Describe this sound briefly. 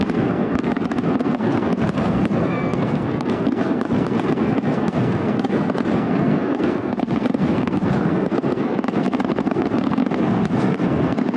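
Aerial fireworks display: a dense, unbroken barrage of overlapping shell bursts and crackle.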